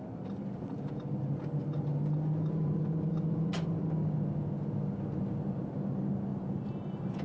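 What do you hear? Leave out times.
Car towing a caravan, running along the road.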